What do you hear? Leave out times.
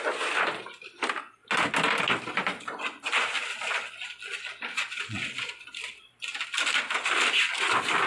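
Thin plastic reflector sheet of an LED TV backlight being handled and fitted over the back panel.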